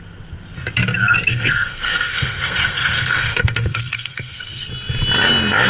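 Dry brush and dead leaves cracking and crunching in a few sharp snaps, about a second in and again in a quick cluster around four seconds. Near the end a motorcycle passes on the road, its engine pitch falling as it goes by.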